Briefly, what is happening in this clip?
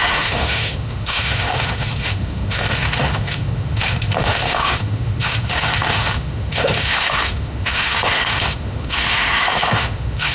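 Fingers scrubbing a thick shampoo lather through wet hair, a faint crinkly squishing of the foam that comes in uneven strokes with brief pauses.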